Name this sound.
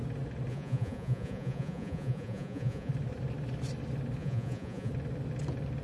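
glue bottle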